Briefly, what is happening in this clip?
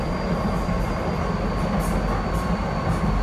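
Docklands Light Railway train running, heard from inside the carriage as it enters a tunnel.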